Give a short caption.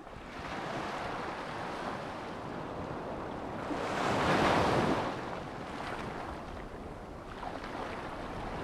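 Ocean surf.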